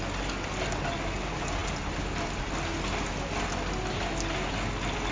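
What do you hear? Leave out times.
Steady rain falling on garden plants and ground, with scattered sharp taps of drops landing close by.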